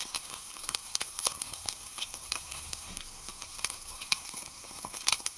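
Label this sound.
burning fuel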